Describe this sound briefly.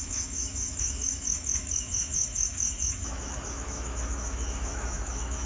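Night insects, cricket-like, trilling steadily in a high, fast pulse over a low steady hum.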